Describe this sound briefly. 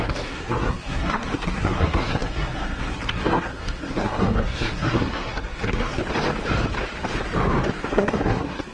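Mountain bike descending a dirt singletrack at speed: tyres rolling over dirt and roots, with a continuous dense rattle and clatter from the bike's chain and frame over the bumps, and a low rush of wind on the microphone.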